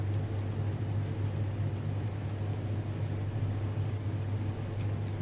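Sticky-rice pancake batter frying in oil in a nonstick pan: a steady sizzling hiss over a low hum, with a few light clicks near the end.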